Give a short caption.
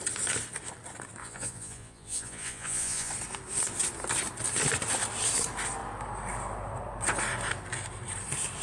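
Paper pages and cards of a handmade junk journal rustling and crinkling as they are handled and turned, in short, irregular bursts.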